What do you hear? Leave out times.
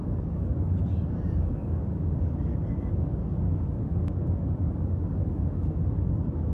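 Steady low rumble of airliner cabin noise in flight, even in level throughout, with faint voices in the background.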